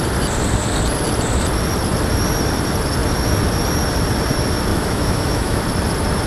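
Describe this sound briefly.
Onboard sound of a Lanyu Raptor RC plane in flight: a steady loud rush of wind and propeller noise, with a thin high whine from its electric motor.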